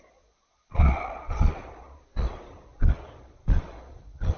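Footsteps of a person walking on grass, about one and a half steps a second, each a dull thud with a short rustle.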